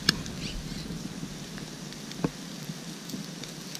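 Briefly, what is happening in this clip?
Small wood fire crackling with sparse, sharp pops under fish grilling on a stick rack.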